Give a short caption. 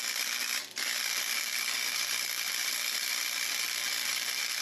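Self-shielded flux-core arc welding with Lincoln Innershield .030 wire on a Harbor Freight 125 flux-core welder.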